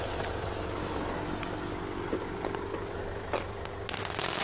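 Small ground firework ball ('Feuerball') burning on a canvas with a low hiss and a few scattered pops, then about four seconds in a quick burst of crackling pops lasting under a second.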